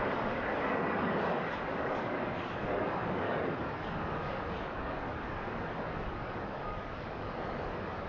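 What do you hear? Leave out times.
Twin jet engines of a Japan Airlines Boeing 767-300ER at takeoff thrust as the airliner lifts off and climbs away.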